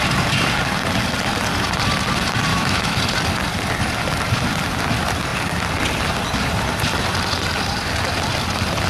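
Rain pattering steadily, with many small scattered drop ticks, over the low rumble of a broad-gauge passenger train running away down the track, fading slightly.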